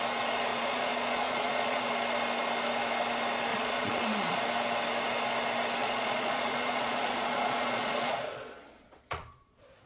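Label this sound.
hair dryer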